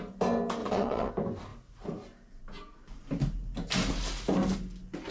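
Cardboard packing being handled and scraped out of an air fryer's plastic basket, with the basket drawer sliding and knocking against its housing about three and a half seconds in, the loudest sound.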